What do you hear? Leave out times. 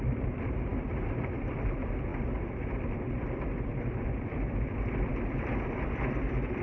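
Automatic car wash heard from inside the car.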